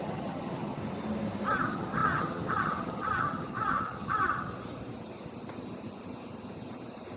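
A crow cawing six times in a quick, even series, about two calls a second, over a steady high hiss.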